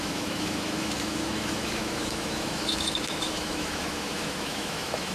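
Steady background hiss with a low hum, and a few faint sharp clicks about two and a half seconds in and again near the end.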